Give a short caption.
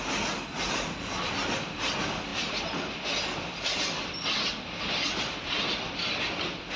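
Long freight train of covered goods wagons running over a steel girder railway bridge: a continuous rumble of wagon wheels on the rails with many irregular knocks and rattles.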